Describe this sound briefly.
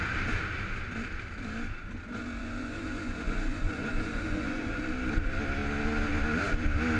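Enduro dirt bike engine under way on a trail, the revs rising and falling with the throttle.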